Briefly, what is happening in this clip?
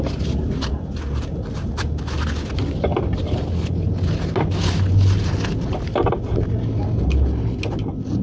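Handling noise while fabric is hot-glued onto a cardboard strip: soft rustling of the cardboard and cloth, with scattered sharp taps and knocks on the table.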